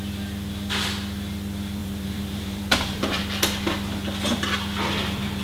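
Hair grips being eased into a hair pad and hair, giving a brief rustle and a few soft clicks over a steady low hum.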